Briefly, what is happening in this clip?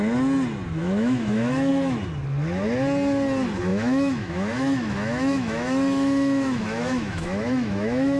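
Polaris mountain snowmobile's two-stroke engine, throttle worked on and off over and over.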